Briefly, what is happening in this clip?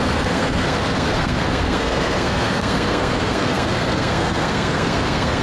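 Steady hiss of storm rain, even and unbroken.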